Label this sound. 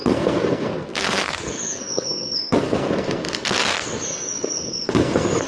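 fireworks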